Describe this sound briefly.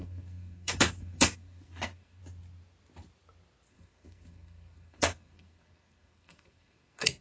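Sharp plastic clicks and taps, about ten scattered through, from handling the louver swing-motor housing and connector of a Mitsubishi MSZ-SV28T-W wall-mounted air-conditioner indoor unit.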